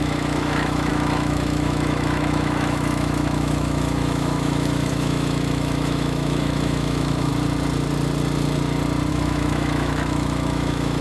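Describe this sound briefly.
Sugarcane juice press machine running steadily with a continuous motor hum.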